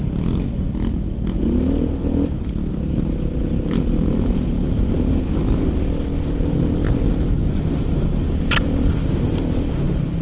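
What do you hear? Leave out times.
Suzuki RM-Z450's single-cylinder four-stroke engine revving up and down as the dirt bike is ridden over a rocky trail.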